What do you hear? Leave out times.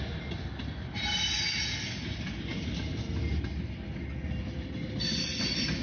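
Nathan K3LA five-chime horn on a Union Pacific GE C44ACM locomotive sounding at close range.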